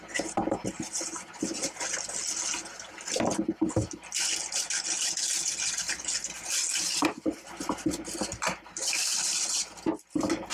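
A new hair dryer being unpacked and handled: crinkling of plastic wrapping and the cardboard box, with irregular clicks and knocks, the longest stretches of crinkling about four to seven seconds in and again near nine seconds.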